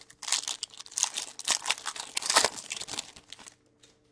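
Foil trading-card pack wrapper being torn open and crumpled: a dense, crackly rustle of tearing and crinkling that lasts about three seconds and stops shortly before the end.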